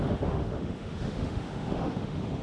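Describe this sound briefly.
Rough surf crashing and washing over shoreline rocks, with strong wind buffeting the microphone.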